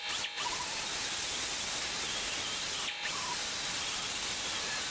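Pneumatic air tool on a compressor hose working the bare-metal firewall of a Mazda B2200 truck, a loud steady hiss of air with brief breaks near the start and about three seconds in as the trigger is let off.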